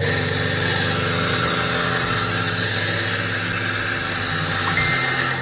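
Sanremo espresso grinder running steadily as it grinds coffee into a portafilter, a motor hum under a grinding hiss, stopping shortly before the end.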